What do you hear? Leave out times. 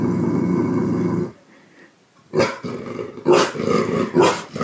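Yellow Labrador retriever growling at its own reflection in a mirror.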